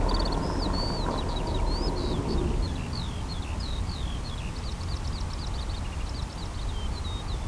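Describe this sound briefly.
A bird singing: a long, continuous run of rapid, varied high chirps and whistles, over a steady low rumble.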